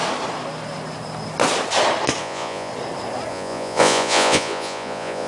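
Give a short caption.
Aerial fireworks going off.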